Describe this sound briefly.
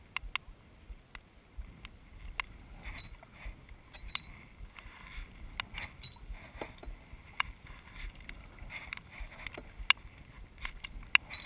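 Kayak being paddled: paddle strokes in the water, with frequent irregular sharp clicks and knocks.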